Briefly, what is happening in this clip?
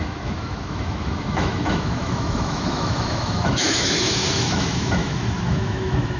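A JR Central 313 series and 211 series electric train pulling into the platform. Its low rumble grows as it approaches.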